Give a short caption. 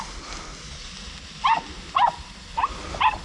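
Podenco hounds yelping: short, high yelps in quick irregular series, almost without pause. It is the cry of hounds working a rabbit in cover.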